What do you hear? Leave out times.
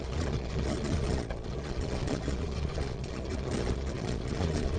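Vehicle running slowly over a rough, rocky dirt track, heard from inside the cab: a steady engine and tyre rumble.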